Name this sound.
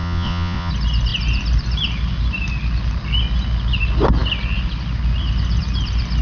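golf club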